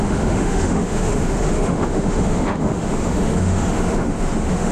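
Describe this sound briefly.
Sleeper bus engine running at cruising speed with steady road and wind noise, heard from inside the driver's cabin.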